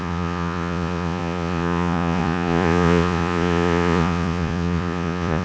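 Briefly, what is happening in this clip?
Two-stroke snowmobile engine running along a trail, its pitch rising and falling again and again as the throttle is worked.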